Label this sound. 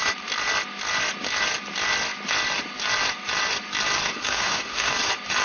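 hand tool on wood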